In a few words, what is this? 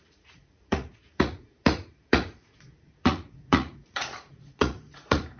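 tapping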